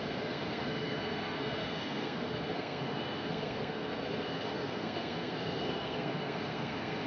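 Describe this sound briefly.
Fighter jet engines at taxi power, mostly F-16s: a steady rushing whine with thin high tones.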